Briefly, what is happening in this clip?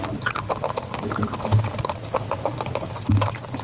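Close-miked crunching and chewing of wet chalk soaked in clay paste: a dense, irregular run of crisp cracks and clicks as the chunks are bitten and chewed.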